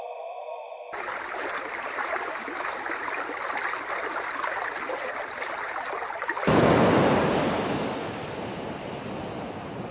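A brief wavering tone cuts off about a second in, giving way to the steady rush of a shallow stream. About seven seconds in, louder and deeper sea surf washing over rocks takes over, swelling and then easing.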